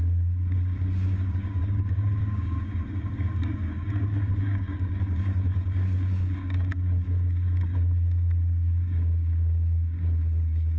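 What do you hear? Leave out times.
A golf cart driving along a paved road, heard from a camera mounted on the cart: a steady loud low rumble of wind on the microphone.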